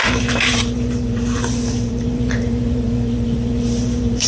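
A page of a hardcover book being turned by hand. There is a quick double swish of paper just after the start, then faint paper rustling, over a steady low hum.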